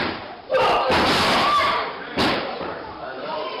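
Loud slams of wrestlers' bodies hitting the wrestling ring, about three impacts (at the start, just under a second in, and about two and a half seconds in), with voices over them.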